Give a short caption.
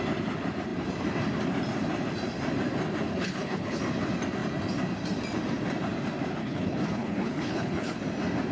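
CSX freight train rolling past close by: a steady loud rumble of the freight cars' steel wheels on the rails, with scattered clicks from the wheels over the track.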